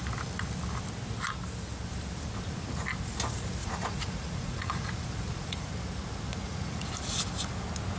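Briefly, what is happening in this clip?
Small metallic clicks and taps from a battery disconnect switch and its wire terminals being handled, over a steady low rumble.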